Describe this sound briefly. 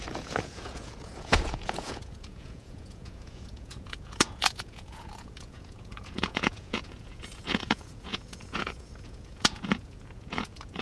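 Plastic packet of croutons crinkling and rustling, with many scattered sharp clicks.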